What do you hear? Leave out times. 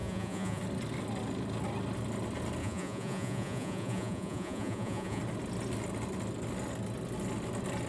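Steep-slope monorail car's drive unit running with a steady, unchanging drone as the car climbs its single rail.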